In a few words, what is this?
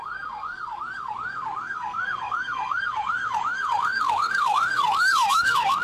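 siren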